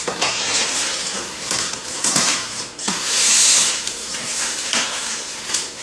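Long cardboard shipping box being opened and handled on a wooden floor: the top flaps torn open, the box knocking and scraping as it is tipped up on its side, with a longer scraping rustle about three and a half seconds in.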